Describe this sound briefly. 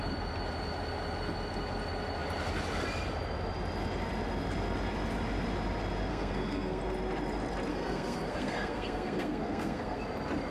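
EMD GP38-2 diesel locomotives with non-turbocharged 16-cylinder 645 engines rolling slowly around a curve, the engines rumbling under a steady high-pitched squeal of wheel flanges against the curved rail. The sound grows louder as the units draw near.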